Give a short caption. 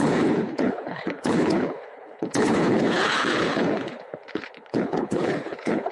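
New Year fireworks going off across a city: a dense, continuous barrage of sharp bangs and crackling, many explosions overlapping with hardly a pause.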